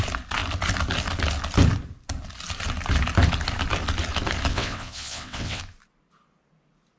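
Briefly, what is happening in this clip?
Wire whisk beating cream cheese, sugar and cornstarch in a stainless steel bowl, scraping against the metal.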